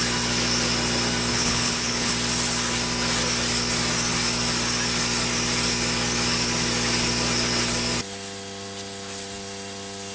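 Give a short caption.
Pressure washer running, the hiss of its water spray over a steady machine hum.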